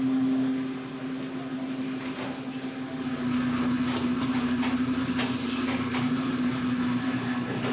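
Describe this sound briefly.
Band saw running with a steady electric hum while frozen salmon are cut into steaks.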